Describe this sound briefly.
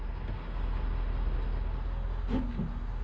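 Pickup truck engine running steadily at low revs while reversing under a fifth-wheel trailer.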